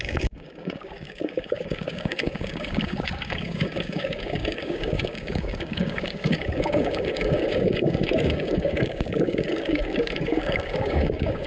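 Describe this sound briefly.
Underwater ambience: water bubbling and gurgling, with many small clicks throughout.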